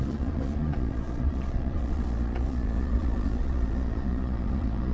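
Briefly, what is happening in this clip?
Scania P410 truck's inline-six diesel heard from inside the cab while driving on snow: a steady low drone with a faint whine on top.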